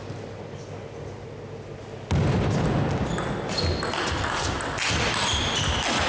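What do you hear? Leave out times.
Table tennis rally.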